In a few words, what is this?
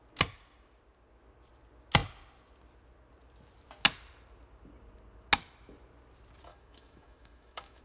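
axe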